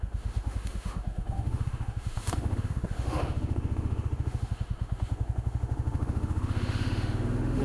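Warmed-up motorcycle engine running with a steady, even low pulse. A single sharp click comes about two seconds in.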